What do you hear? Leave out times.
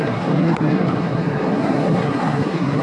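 Strong wind buffeting the microphone and steady rain.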